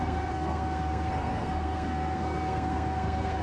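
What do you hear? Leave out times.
Diesel-electric locomotive engine running as the locomotive moves slowly, a steady low drone with an unchanging high whine over it.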